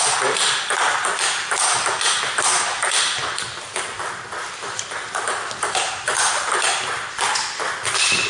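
Table tennis ball clicking back and forth off the bats and table in quick rallies, with a short gap between points midway. A brief high squeak is heard about seven and a half seconds in.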